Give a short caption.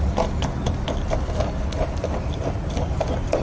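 Hands mixing and crumbling dry, clumpy potting soil with pieces of banana peel: scattered crackles and rustles over a low rumble.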